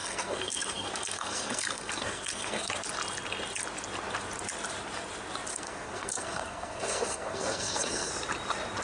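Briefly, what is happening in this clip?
Close-up eating sounds: chewing a hand-fed mouthful of rice and dal with many wet mouth clicks and smacks.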